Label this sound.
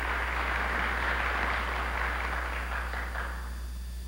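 applause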